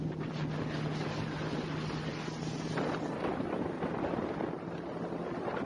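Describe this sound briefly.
Motorboat engine running at high speed with a steady drone, towing an inflatable ring, under the rush of its wake spray and wind buffeting the microphone.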